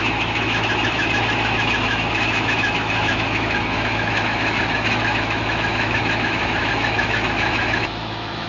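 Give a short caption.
A Belarus 510 tractor's engine runs steadily under load, driving a wheat thresher through its PTO shaft, with the thresher's drum and fan whirring as it threshes wheat.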